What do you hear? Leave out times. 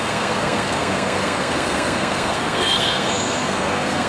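Steady urban background noise: an even traffic-like hiss with a low hum underneath.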